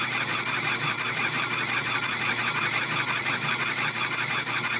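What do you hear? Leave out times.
Metal lathe taking a single-point trepanning cut in a large steel clutch hub, the cutting tool squealing steadily against the spinning steel with a high whine full of overtones, typical of tool chatter.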